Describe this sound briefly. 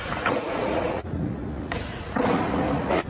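Skateboards doing flatground tricks on a smooth concrete floor: wheels rolling, broken by about a dozen sharp cracks of tails popping and boards landing.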